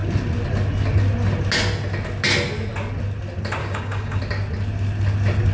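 Two sharp clicks, the second with a short ringing tail, and lighter ticks as a plastic drain hose fitting is worked into the stainless steel washing machine tub. A steady low hum runs underneath.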